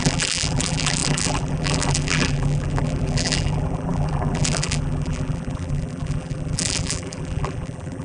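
Disposable aluminium foil pan crinkling and scraping as cubed butter is spread by hand over dry cake mix, in several brief bursts of light clicks and rustles.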